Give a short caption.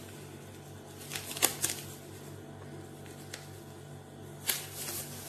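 Scattered sharp clicks and clinks of a spice jar against a ceramic bowl as spices are added to raw chicken.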